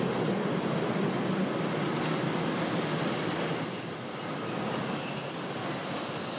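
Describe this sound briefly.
Two Class 66 diesel locomotives passing.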